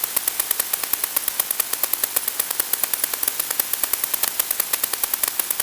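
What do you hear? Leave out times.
Steady radio static: a bright hiss with a rapid, even ticking, as heard on the audio channel of an analog 1.2 GHz FPV video link.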